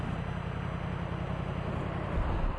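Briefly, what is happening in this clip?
Wind rushing over the microphone and road noise from a motorcycle riding through town, with its engine running underneath.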